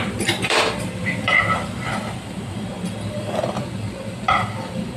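A spatula scraping and knocking against a frying pan as fried potato tikkis are lifted out onto a plate. There are two sharp clinks in the first second, then a few fainter, ringing taps.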